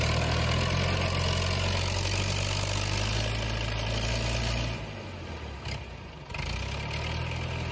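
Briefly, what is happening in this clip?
David Brown 995 tractor's diesel engine working at high revs under load as it hauls a heavily loaded firewood trailer over soft dirt.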